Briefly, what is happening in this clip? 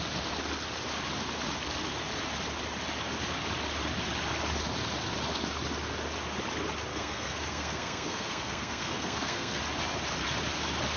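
Steady rush and splash of water from a moving boat's bow wave cutting through the sea, with a low steady drone underneath.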